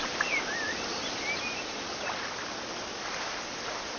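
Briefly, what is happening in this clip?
Steady outdoor background noise, a soft even rushing hiss.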